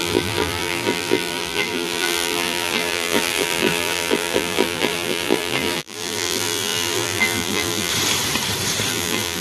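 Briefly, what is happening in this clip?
Onions and tomatoes sizzling in hot oil in a metal pot, stirred with a metal spoon.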